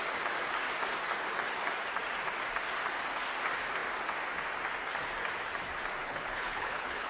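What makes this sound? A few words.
applause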